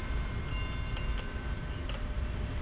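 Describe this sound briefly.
Gale-force wind buffeting the microphone aboard a Great Lakes freighter in heavy seas, a steady low rumble.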